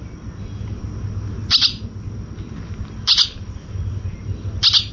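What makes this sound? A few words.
bird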